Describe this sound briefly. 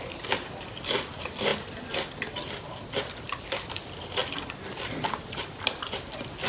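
Chewing and crunching on a fried onion ring: a steady run of small crisp crunches and mouth clicks.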